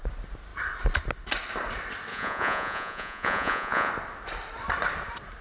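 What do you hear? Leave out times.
Paintball markers firing quick strings of sharp pops, echoing in a large indoor hall.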